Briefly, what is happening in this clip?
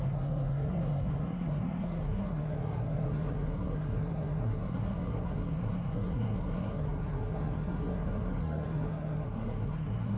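Honda FourTrax Foreman ATV's single-cylinder engine riding along a dirt road. It is quieter.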